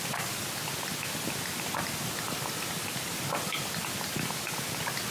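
A cat lapping water at a bathtub faucet spout: short, wet licking clicks at an uneven pace, about one or two a second.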